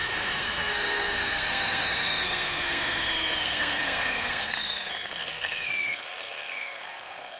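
E-Sky Honey Bee King 3 RC helicopter's electric motor, gears and rotor, picked up by a camera mounted on the helicopter itself. They whine steadily, then from about halfway through wind down, the pitch falling and the sound fading as the rotor coasts to a stop.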